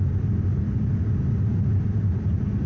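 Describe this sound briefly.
Steady cabin noise inside a Boeing 787-9 Dreamliner in flight, from a window seat by the wing: an even, deep rush of airflow and engine hum that does not change.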